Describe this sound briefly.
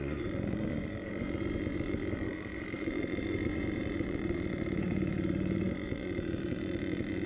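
Kawasaki KDX200 single-cylinder two-stroke dirt bike engine running at low speed.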